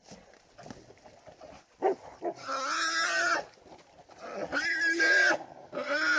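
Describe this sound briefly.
Wild hog squealing while it is held by catch dogs: five loud, long squeals.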